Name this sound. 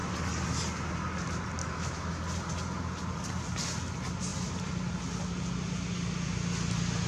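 vehicle engine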